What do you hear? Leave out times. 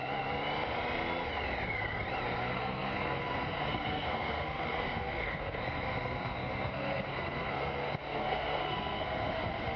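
Motorcycle engine pulling up through the gears.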